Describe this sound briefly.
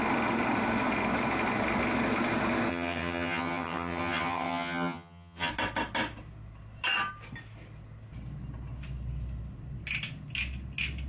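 Drill press motor running with a pointed marking tool in its chuck, the tip scratching an aluminium plate.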